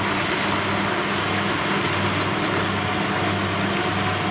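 Kubota DC-60 combine harvester's diesel engine and threshing machinery running steadily as it cuts ripe rice, a constant low drone.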